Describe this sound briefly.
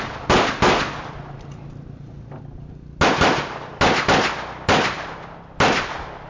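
Pistol fired in quick pairs and short strings during a practical shooting course of fire.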